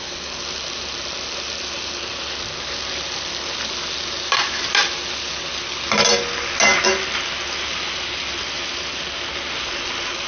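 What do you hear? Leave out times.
Mushrooms and onion cooking in a stainless steel pot, stirred with a wooden spatula that scrapes and taps the pan.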